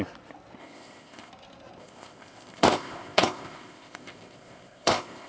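Three gunshots: two about half a second apart, then a third roughly two seconds later.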